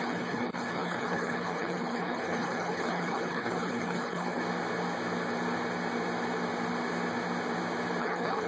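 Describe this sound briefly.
Steady machine hum with a low drone, unchanging throughout.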